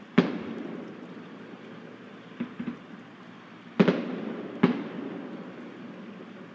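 Fireworks bursting: a loud bang about half a second in, a couple of fainter pops near the middle, then two more loud bangs close together about four and five seconds in, each loud bang trailing off in a rumbling echo.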